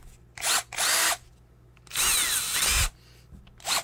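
Cordless drill triggered in the air with no workpiece, in short whirs. There are two brief ones in the first second and a half, a longer one from about two to three seconds in which the motor pitch rises and falls, and two quick blips near the end.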